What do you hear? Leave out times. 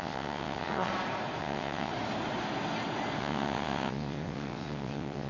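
Outdoor street background of steady traffic noise.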